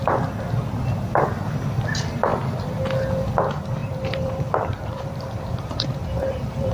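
Footsteps crunching on the gravel ballast of a railway track, about one step a second, with smaller crunches between, over a steady low background noise.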